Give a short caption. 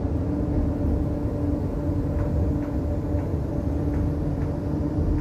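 Interior running noise of a Škoda Artic low-floor tram moving through a tight curve, heard at the articulation joint: a steady hum with a held tone, and a few light clicks.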